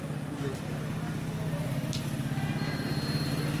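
A motor vehicle engine running steadily with a low, fast, even pulse, growing slightly louder.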